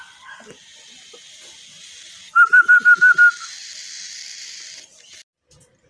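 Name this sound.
parrot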